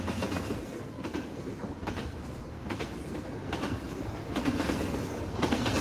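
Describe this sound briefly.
Freight train cars rolling past, their wheels clacking over the rail joints in a steady run of clicks over a continuous rumble.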